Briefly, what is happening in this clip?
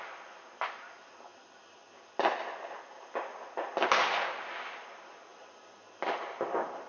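Fireworks going off around a neighbourhood: irregular bangs and firecracker pops, some in quick strings, each trailing off in a long echo.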